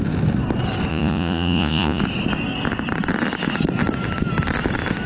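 Fireworks going off close by: a rapid, irregular run of sharp bangs and crackles, with long high whistles over them, one from about half a second in and a lower one in the last two seconds.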